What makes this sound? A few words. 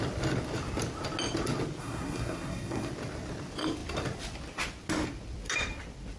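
lathe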